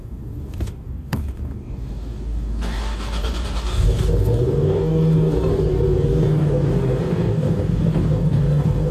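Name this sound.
car engine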